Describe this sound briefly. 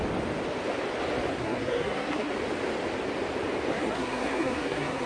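Ocean surf.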